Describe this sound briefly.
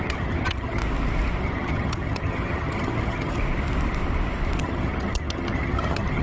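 Wood campfire crackling, with irregular sharp pops and snaps from the burning kindling over a steady background hiss.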